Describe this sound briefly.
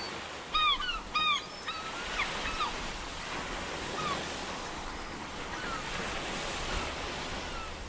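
Fur seal colony.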